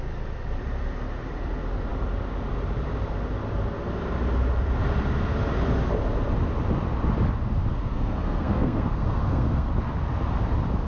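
A bus on the move: steady engine and road noise, growing louder about four seconds in.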